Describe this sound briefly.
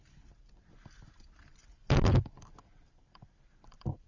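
Loud knocks and scuffs as a climber's hands and arm move on the rock close to a head-worn camera.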